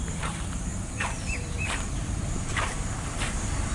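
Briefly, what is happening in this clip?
Outdoor ambience.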